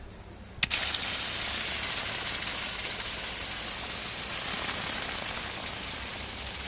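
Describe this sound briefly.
Red-hot metal ball sizzling on damp soil as the water in the ground boils off.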